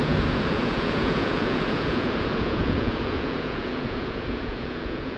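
Rumble of a rubber-tyred Montreal Metro train receding into the tunnel, fading steadily. A low hum drops away about halfway through.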